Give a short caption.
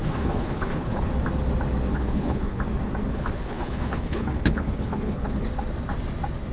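Scania R520's V8 diesel running at low speed, heard from inside the cab.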